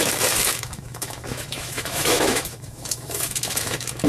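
Plastic packaging of a cross-stitch kit crinkling as it is handled and moved, with a louder crackle about two and a half seconds in and sharp rustles near the end.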